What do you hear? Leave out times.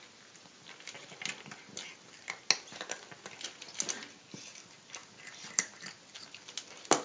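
Two cats crunching dry kibble from a shared bowl, small irregular crunches.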